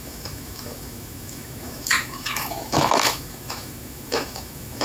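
Chewing crispy fried chicken: near silence at first, then, from about two seconds in, several short crunches, the loudest a little past the middle.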